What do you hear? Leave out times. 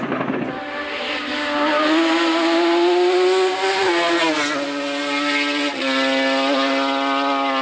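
Race car engines at full throttle.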